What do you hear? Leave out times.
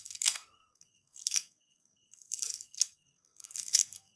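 Knife cutting through a bunch of fresh coriander stems held in the hand.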